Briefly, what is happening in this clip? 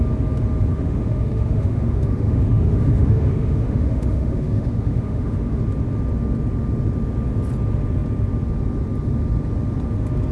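Steady cabin roar of an airliner's jet engines and rushing air during its descent on final approach, flaps extended, with a thin steady whine over the rumble, heard from inside the passenger cabin.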